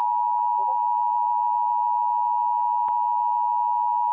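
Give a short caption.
Emergency Alert System two-tone attention signal played through a laptop's speakers.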